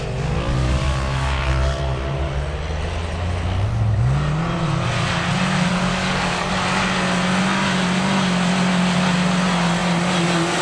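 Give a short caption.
Toyota pickup's engine driven hard on sand.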